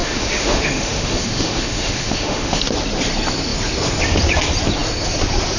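Outdoor ambience: steady background hiss with short, scattered bird chirps.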